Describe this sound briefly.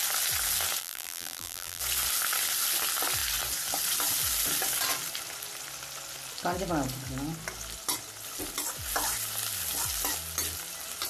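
Hot oil sizzling in a kadai as a tempering of mustard seeds and urad dal is fried and stirred with a spoon, with small clicks from the stirring.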